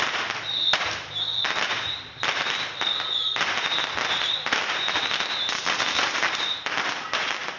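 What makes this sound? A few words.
firecrackers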